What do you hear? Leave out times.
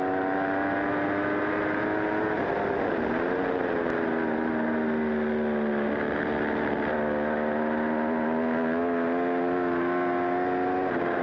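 Aprilia RSV4 superbike's V4 engine running hard through the gears. Its pitch climbs steadily and drops sharply at each gear change, several times over. A steady rush of wind noise at speed lies beneath it on the onboard microphone.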